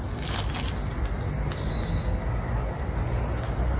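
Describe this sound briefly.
Late-summer insect chorus: a steady high-pitched trill that never pauses.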